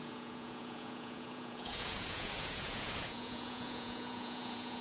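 Work Sharp Ken Onion Edition belt sharpener with the Blade Grinding Attachment, its motor running with a steady hum. About two seconds in, the edge of a steel chef knife is drawn across the abrasive belt with a loud grinding hiss, a sharpening pass to raise a burr. The hiss eases a little after a second or so and carries on.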